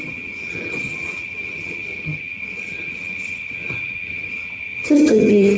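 A steady, thin high-pitched tone holds unbroken under a faint background. A person's voice comes in briefly about four and a half seconds in.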